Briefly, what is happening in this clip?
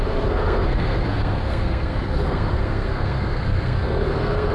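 Yamaha NMAX scooter riding in city traffic: a steady low rumble of engine and road.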